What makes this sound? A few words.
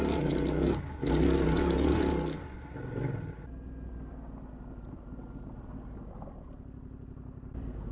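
motorcycle engine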